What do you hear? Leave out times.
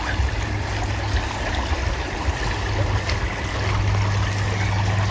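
Shallow stream running steadily.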